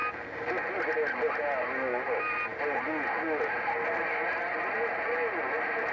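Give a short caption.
A President HR2510 radio's speaker plays other operators' voices on 27.085 MHz, heard through a steady band of static that makes the words hard to make out.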